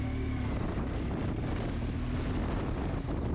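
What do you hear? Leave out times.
BMW R1200GS Adventure motorcycle's boxer-twin engine running steadily while riding, a constant low rumble with some wind noise on the microphone.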